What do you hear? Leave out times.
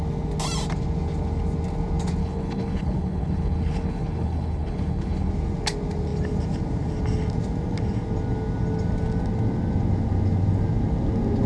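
Cabin sound of an Airbus A340-600's four Rolls-Royce Trent 500 engines while taxiing: a steady low rumble with a steady whine, and a few faint clicks.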